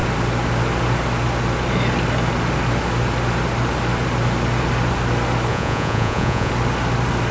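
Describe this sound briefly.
Steady background hum with an even hiss, unchanging throughout: room noise such as a fan or air-handling system.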